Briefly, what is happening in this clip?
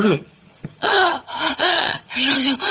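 A woman gasping and crying out in short, strained exclamations, again and again with brief breaks between.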